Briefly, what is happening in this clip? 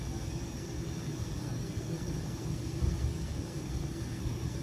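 Boeing 747-400 cabin noise while taxiing.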